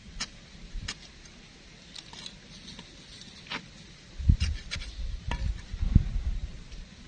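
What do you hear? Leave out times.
Irregular light clicks and clinks of small hard objects being handled.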